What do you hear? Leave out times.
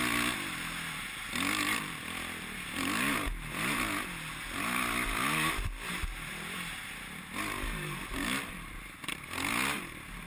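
Off-road dirt bike engine revving up and down over and over as it rides a rough dirt trail.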